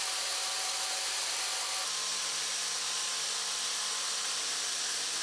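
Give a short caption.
Corded jigsaw fitted with a Bosch carbide-toothed blade cutting through Coosa composite board. It runs with a steady, harsh sound that shifts in pitch a few times as the cut goes on, cutting smoothly but not fast.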